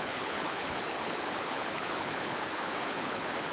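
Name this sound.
river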